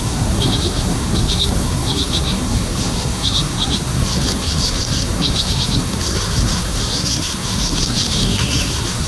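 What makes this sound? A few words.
songbird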